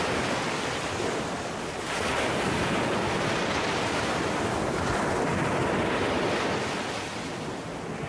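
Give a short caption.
Ocean surf breaking on a beach.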